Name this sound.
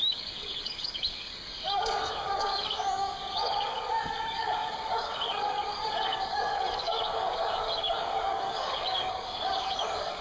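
hounds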